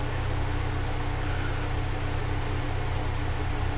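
Steady low hum with a hiss over it, unchanging throughout: constant background noise of the recording, with no distinct event.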